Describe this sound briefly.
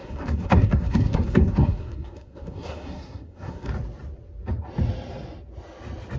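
Automotive carpet being rubbed and pressed into place by hand, in irregular bouts of rustling with scattered light knocks.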